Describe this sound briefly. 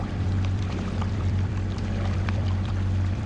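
Fishing boat's motor running steadily under way, with water and wind noise over the hull, as the boat tows a stranded bass boat.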